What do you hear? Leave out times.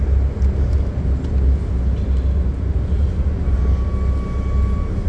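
Metra commuter train rolling along the track, heard inside a Budd gallery coach: a steady, heavy low rumble of the car and its running gear, with a few faint clicks and thin high tones now and then.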